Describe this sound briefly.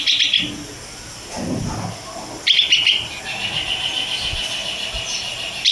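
Yellow-vented bulbul fledgling calling for its parent.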